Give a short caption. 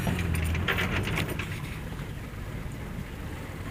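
Sailing yacht's inboard engine running at low revs while berthing.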